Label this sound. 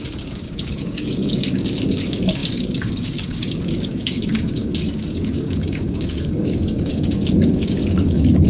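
thunderstorm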